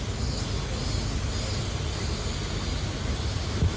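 Steady outdoor background noise with a low rumble, and one brief low thump near the end.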